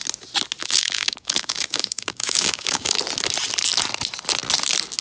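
Foil wrapper of a Pokémon Vivid Voltage booster pack crinkling and crackling as it is handled and torn open by hand.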